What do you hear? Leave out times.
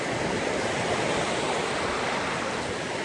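Sea surf washing onto a beach.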